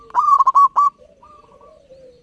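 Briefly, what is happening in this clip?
Zebra dove (perkutut) cooing.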